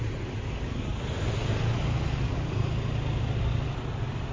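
Slow, congested street traffic of cars and motor scooters: a steady engine and road rumble, with one vehicle growing louder as it passes around the middle.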